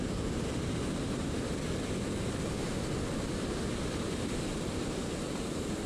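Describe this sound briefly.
Steady rush of surf breaking and washing up a sandy beach, with wind on the microphone.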